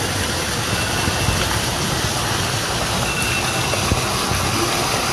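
Steady rushing noise of water pouring from a pool's wall spout into the pool. Two faint, brief high tones come through about half a second in and again past the middle.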